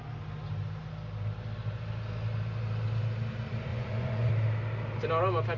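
Low, steady engine hum of a motor vehicle, gradually getting louder. A voice speaks briefly near the end.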